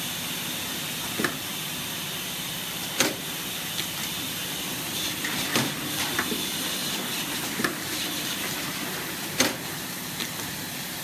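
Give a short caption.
Four-head linear cap lining machine running.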